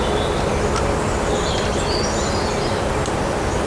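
Outdoor background: a steady low rumble with faint, scattered bird chirps and two small clicks, one about a second in and one near the end.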